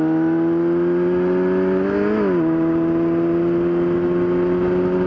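Yamaha R6 sport bike's inline-four engine under way. It pulls with slowly rising revs, then upshifts about two seconds in, and then runs at steady cruising revs.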